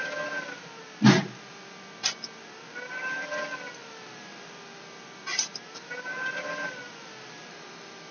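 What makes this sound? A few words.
animal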